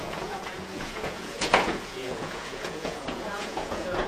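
Indistinct voices of several people talking, with one sharp knock a little under two seconds in.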